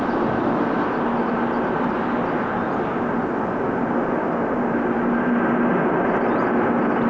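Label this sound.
jet airliner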